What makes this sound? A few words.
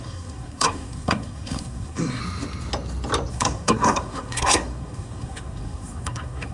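bolt and nut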